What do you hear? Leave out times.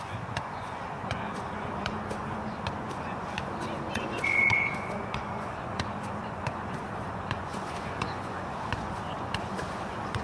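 A soccer ball being juggled.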